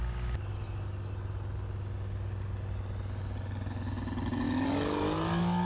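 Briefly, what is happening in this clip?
Radial-engine sound of an electric RC Bücker Jungmeister biplane, played by an onboard sound module imitating a Saito FG-33R3 three-cylinder radial, running steadily in flight.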